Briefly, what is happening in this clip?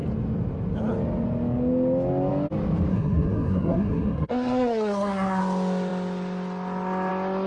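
A racing car engine accelerating hard through the gears, its pitch climbing and dropping back at each shift.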